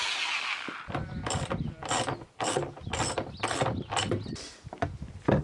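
Electric drill spinning down after drilling through perspex, followed by a run of about ten quick mechanical ratcheting clicks, roughly three a second, and a couple of knocks near the end.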